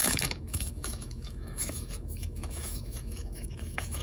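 Foil trading-card pack wrapper crinkling for about half a second, then soft rustling and faint ticks of cards being slid and fanned in the hands.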